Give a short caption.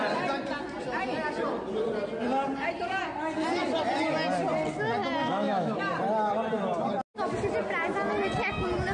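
Chatter in a large hall: many people talking over one another.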